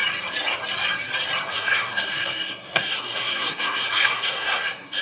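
Steel spoon stirring gelatin in water in a non-stick frying pan, scraping and clinking against the pan, with a sharper click about three seconds in.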